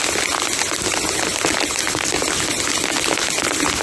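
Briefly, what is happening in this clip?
Sleet falling: a dense, irregular run of small sharp ticks from ice pellets striking, over a steady hiss.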